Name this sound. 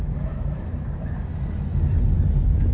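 car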